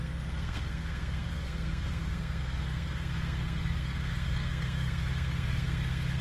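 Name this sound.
engine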